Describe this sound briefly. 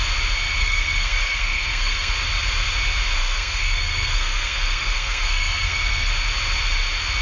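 F-100 Super Sabre's Pratt & Whitney J57 turbojet running steadily: a loud, even high whine over a rushing hiss and a low rumble, its pitch shifting slightly a few times.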